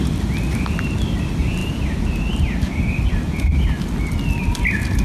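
Japanese bush warbler (uguisu) calling in a long, fast run of short repeated chirping notes, starting about half a second in, over a low rumble.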